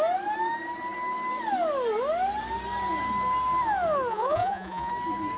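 Loud emergency-vehicle siren. Each cycle rises quickly to a high note, holds it for about a second, then drops and climbs again, repeating roughly every two seconds.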